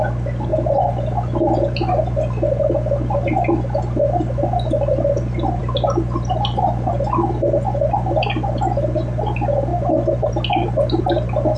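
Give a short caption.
Aquarium water bubbling and gurgling without a break, with scattered small ticks and a steady low hum underneath.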